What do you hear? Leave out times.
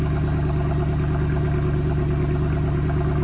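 Mercedes C63 AMG's 6.2-litre V8 running at a raised cold-start idle, heard at the quad exhaust tips.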